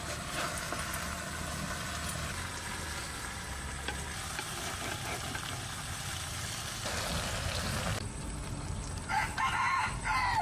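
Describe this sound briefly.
Tiny river-fish curry sizzling in a black earthen pot over a wood fire, a spatula stirring it; the water has cooked off and the fish fry in their own released oil.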